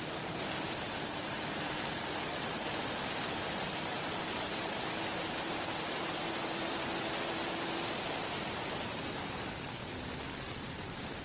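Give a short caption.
Race car engine heard onboard, running hard at high revs, with heavy wind and road noise on the microphone. The engine note climbs slowly.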